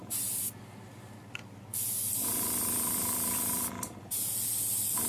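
Iwata gravity-feed airbrush spraying paint in on-off bursts of air-and-paint hiss: it stops under a second in, starts again about two seconds in, pauses briefly around four seconds, then resumes. A steady low hum runs underneath.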